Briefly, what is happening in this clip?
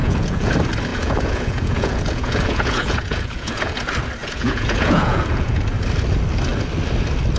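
Electric mountain bike ridden fast down a rough dirt trail: a constant rumble of knobby tyres and wind, with a dense clatter of the bike rattling over bumps and rocks.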